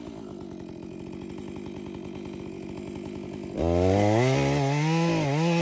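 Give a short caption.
Stihl chainsaw cutting into a large tree trunk, most likely the back cut behind the face notch. It idles between five bursts of full throttle, and its pitch sags and recovers under load within each burst.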